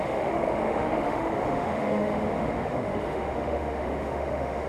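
Nissan Patrol 4x4 driving through shallow floodwater: its engine runs steadily under the continuous rush and splash of water thrown up by the wheels.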